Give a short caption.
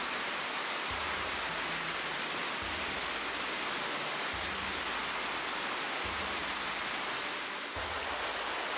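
Waterfall on a mountain stream: water falling and rushing over rock steps in a steady, full hiss.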